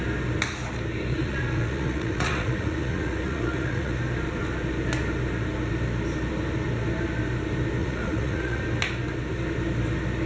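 Pot of fish curry in coconut milk simmering on the stove, over a steady low hum, with about five short sharp clicks or pops spread through.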